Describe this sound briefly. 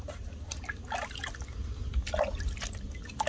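Water splashing and dripping in a plastic tub as a puppy is washed by hand: scattered small splashes and drips over a low steady rumble.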